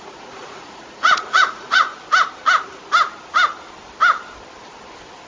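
American crow cawing: a run of eight caws, about three a second, that stops abruptly.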